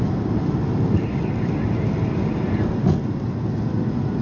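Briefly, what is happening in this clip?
Steady low rumble of a Boeing 767's engines and rushing air inside the passenger cabin on the landing approach.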